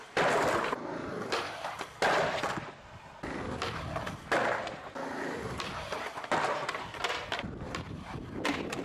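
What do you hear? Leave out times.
Skateboard wheels rolling over stone paving, with repeated sharp clacks of the board: pops, landings, and the board slapping down on the stone and stairs when the skater bails.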